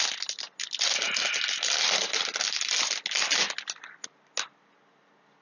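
Foil Yu-Gi-Oh booster pack wrapper crinkling as it is torn open and the cards slid out, for about four seconds, followed by two light ticks.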